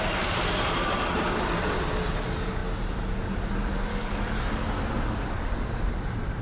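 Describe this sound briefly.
Heavy tunnelling machinery running: a steady low rumble.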